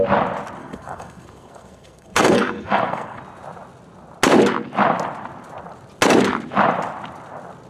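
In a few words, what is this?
gunshot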